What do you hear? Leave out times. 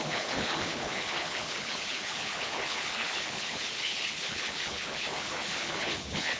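Dog grooming force dryer blowing air through its hose onto a dog's wet coat.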